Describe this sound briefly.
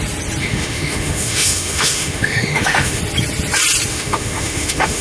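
A metal spatula scraping and tapping irregularly against a pan as minced chicken breast is stir-fried.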